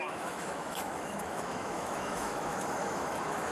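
Steady road traffic noise picked up by a police body camera's microphone, building slightly in the low end, with a brief voice fragment just after the start.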